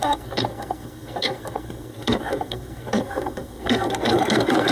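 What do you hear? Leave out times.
Baby Lock Ellure Plus embroidery machine stitching at a fast, even rhythm.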